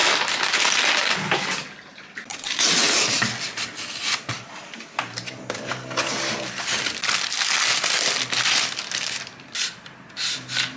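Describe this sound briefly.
Clear plastic bag crinkling and rustling in loud, irregular bursts as it is handled and opened by hand.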